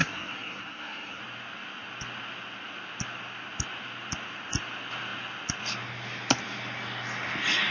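Scattered sharp clicks of a computer mouse and keyboard, about ten in all at irregular intervals, over a steady faint hiss and low hum.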